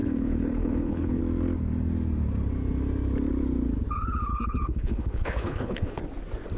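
Dirt bike engine running steadily under throttle, then easing off about one and a half seconds in. Near the end the engine drops to a slow, uneven chug, with scrapes and knocks as the bike goes down in wet mud. A brief high-pitched tone sounds a little past the middle.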